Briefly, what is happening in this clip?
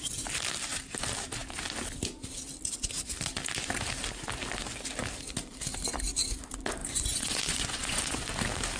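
Blocks of dyed gym chalk being crushed and crumbled between bare hands: powdery crunching and crumbling, with frequent sharp crackles as pieces break apart.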